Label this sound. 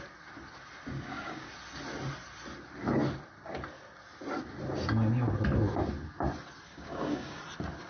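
pot stirring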